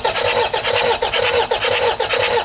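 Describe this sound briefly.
Toyota 2KD four-cylinder common-rail diesel turned over on its starter motor with an injector out, an even, rapid pulsing rhythm.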